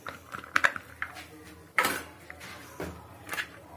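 Chopped onion scraped by hand out of a plastic box into a plastic bowl: scattered light plastic clicks and taps, with a sharper knock about two seconds in.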